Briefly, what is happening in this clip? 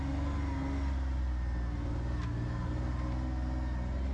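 Kawasaki Mule Pro FXR side-by-side's three-cylinder engine running as it drives along a rough trail. The engine speed rises and falls several times.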